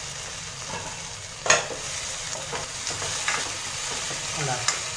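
Okra, shallots and chillies sizzling in oil in a pot while a spatula stirs them. There is a sharp clack about one and a half seconds in and lighter knocks later.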